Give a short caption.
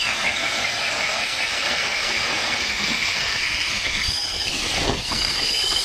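Milwaukee M18 Fuel cordless drill spinning an ice auger to bore a hole through lake ice.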